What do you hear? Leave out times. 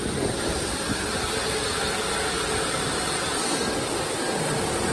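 Steady rumble and whine of jet turbines on an airport apron.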